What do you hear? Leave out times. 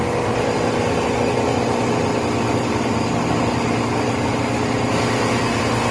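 Enerpac hydraulic pump driving a tire press, running with a steady hum. It is much quieter than a gas-powered pump.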